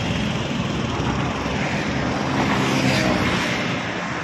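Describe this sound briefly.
Highway traffic passing close by: heavy diesel goods trucks running past with tyre noise, along with auto-rickshaws and motorbikes.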